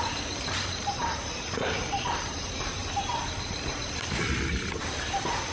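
Forest ambience: insects buzzing in steady high tones, with short chirps repeating about twice a second and a few sharp clicks, the loudest about four seconds in.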